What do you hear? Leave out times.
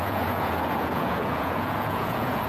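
Street traffic on a busy city road: a steady hum of vehicles passing.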